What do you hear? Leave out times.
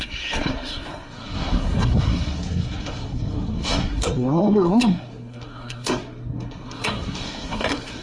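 Footsteps and handling knocks while walking across a dirt construction lot.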